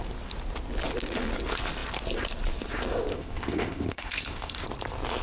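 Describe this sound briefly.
Close-miked eating of burgers: quiet chewing with wet mouth clicks and smacks.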